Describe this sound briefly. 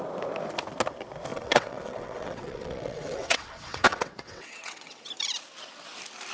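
Skateboard wheels rolling over concrete in a steady grinding rumble, with sharp clacks of the board striking the ground scattered through.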